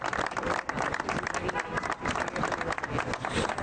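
Small outdoor crowd applauding, many overlapping hand claps.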